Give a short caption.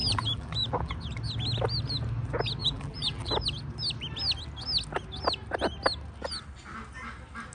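Chickens calling around the yard.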